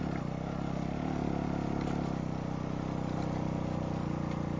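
A motorcycle engine running steadily while under way.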